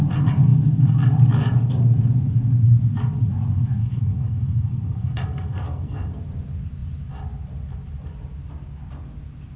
wind on a wire fence, Nodar Portugal
Castro Daire, Portugal